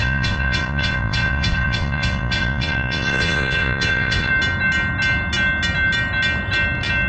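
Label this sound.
crossing bell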